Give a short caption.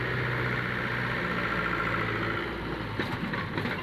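Mahindra tractor's diesel engine running, pulling a sand-laden trailer.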